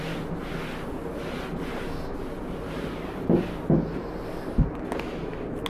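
Whiteboard duster being rubbed across a whiteboard in rhythmic back-and-forth strokes, about two a second. It is followed by a few short knocks in the second half.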